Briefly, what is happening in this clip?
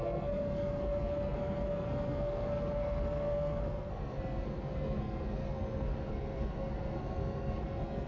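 Steady road and traffic noise at highway speed beside a semi truck pulling a livestock trailer.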